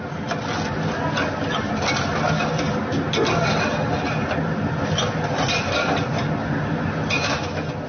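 Steel spoon stirring sugar and water in a steel pot, repeatedly scraping and clinking against the pot's sides and bottom. The sugar is not yet dissolved: this is the start of a sugar syrup.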